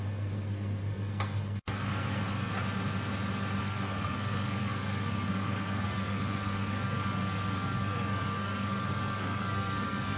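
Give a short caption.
Electric blower motor running with a steady drone and whine, fanning air onto a charcoal grill.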